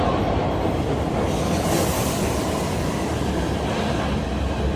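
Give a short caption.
PATH subway train (PA5 cars) pulling into an underground station platform: a loud rumble of wheels on rail that slowly fades as it slows.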